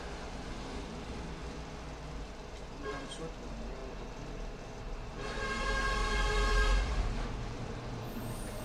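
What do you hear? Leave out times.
Steady background rumble of vehicle traffic.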